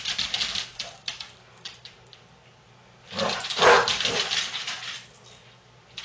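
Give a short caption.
Two basset hounds playing.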